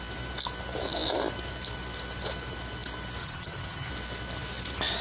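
Close-up mouth sounds of someone eating Samyang instant noodles in soup: a wet slurp of noodles about a second in, then chewing with small sharp mouth clicks. A low thud comes near the end.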